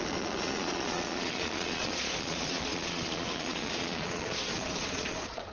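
Water churning and gushing steadily in an electric washing machine as blowtorch-singed pig trotters are washed. It eases off near the end.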